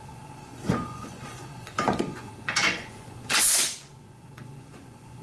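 Short burst of hissing air about three and a half seconds in, as a plug or cap is pulled from a new A/C condenser and lets out the air it was shipped pre-charged with, which shows it held pressure after its factory air test. Before it, a few light clicks and knocks.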